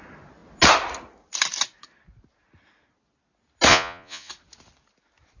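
Two gunshots about three seconds apart, each sharp and loud and followed by a couple of fainter cracks.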